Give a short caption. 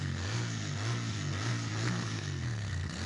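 Royal Enfield Interceptor 650's 648 cc parallel-twin engine running through its twin exhausts, revved in quick repeated throttle blips so the pitch rises and falls over and over.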